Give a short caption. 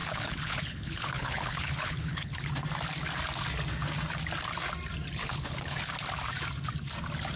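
Soft, dusty reused pure cement crumbling in the hand and showering into a tub of water: a continuous patter and trickle of falling grains and powder hitting the water, with small splashes and crunches as pieces break off.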